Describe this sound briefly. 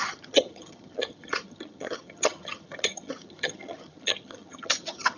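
Close-up chewing of a crispy fried chicken strip: a dense run of small crunches and wet mouth clicks.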